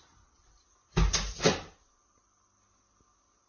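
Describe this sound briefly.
A cat jumping up and hanging from a door's lever handle: a thud at the leap and claws scrabbling on the door.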